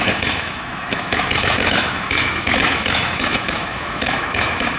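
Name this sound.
roman candle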